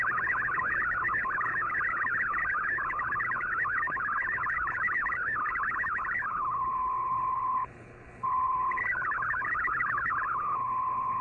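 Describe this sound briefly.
Shortwave Radiogram digital-mode broadcast received on 15770 kHz through an Icom IC-R8600.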